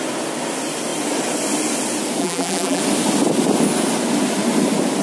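Wind buffeting the microphone over the rush of sea water foaming along a moving ship's hull, swelling a little about three and a half seconds in.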